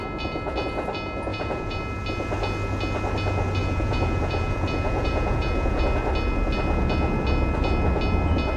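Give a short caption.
Railroad crossing bell ringing rapidly and steadily while trains pass, over the rumble and clickety-clack of train wheels on the rails.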